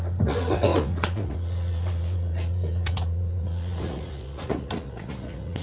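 Scattered light clicks and knocks of handling the camera and gear, over a steady low hum. There is a short hiss about half a second in.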